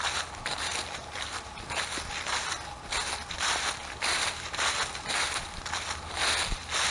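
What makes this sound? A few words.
footsteps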